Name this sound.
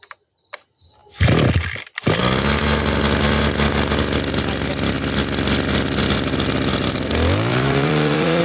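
brush cutter engine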